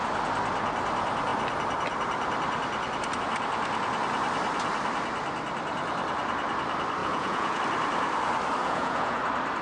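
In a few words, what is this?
road traffic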